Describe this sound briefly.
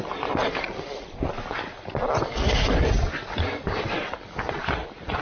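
Footsteps crunching and scuffing on a rocky forest trail, with sharp taps of a trekking pole's tip on stone, in an uneven walking rhythm.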